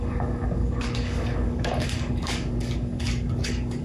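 A series of faint, irregular plastic clicks and scrapes as a phone holder is screwed onto the threaded mount of a small flexible-leg Fotopro tripod.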